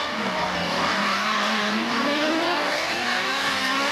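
Autocross buggies' engines racing on a dirt track. The engine note dips about half a second in, then climbs and wavers up and down as the cars accelerate and lift off.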